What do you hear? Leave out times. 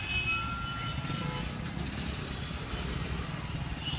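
Dense, stop-and-go road traffic: a steady low rumble of idling motorcycles, cars and trucks, with vehicle horns tooting briefly at intervals.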